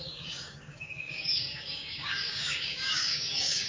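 Small birds chirping, many short high calls overlapping without a break.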